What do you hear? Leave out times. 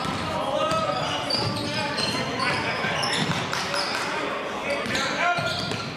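Live high-school basketball game in a reverberant gym: crowd and players' voices chatter throughout, with a basketball bouncing on the hardwood floor and short high sneaker squeaks scattered across the play.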